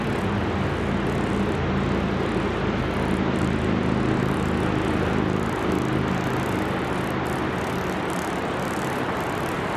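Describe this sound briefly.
Narrow-gauge 2-6-2 steam locomotive and its excursion train running: a loud, steady mechanical rumble and hiss.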